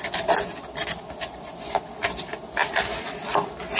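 Tarot cards being handled and laid face-down on a cloth-covered table: a faint, uneven string of soft taps and light clicks of card against card and cloth, the sharpest about three and a half seconds in.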